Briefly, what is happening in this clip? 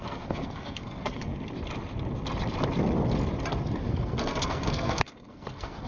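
Mountain bike descending fast over a rough dirt forest trail: wind rushing over the camera microphone, with the bike rattling and the tyres knocking over rocks and roots.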